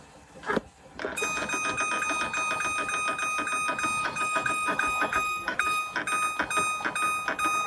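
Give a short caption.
Electric oven's touch control panel beeping as its timer is set.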